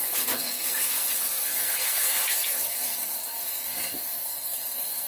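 Water spraying steadily from a handheld shower head onto a tiled floor.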